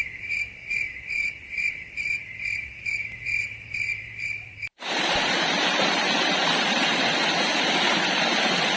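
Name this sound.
stream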